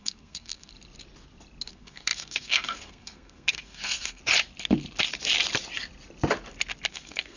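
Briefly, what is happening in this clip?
Small toy blind-box packaging being torn open and crinkled by hand, in irregular rustles and sharp clicks.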